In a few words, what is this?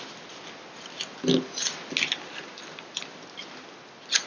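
paper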